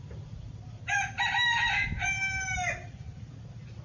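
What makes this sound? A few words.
rooster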